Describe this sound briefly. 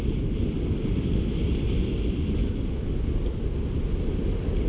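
Wind rushing over the microphone of a camera carried by a road cyclist riding at speed.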